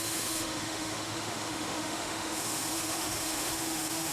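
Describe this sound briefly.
Apollo Precision 5 HVLP turbine running steadily at half speed, with the Apollo 7700 spray gun hissing as air and primer blow from its nozzle in long trigger pulls. The hiss breaks off briefly several times as the trigger is released, while the turbine hum carries on.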